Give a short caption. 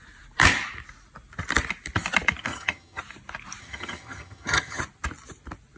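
Plastic Blu-ray case being handled and opened.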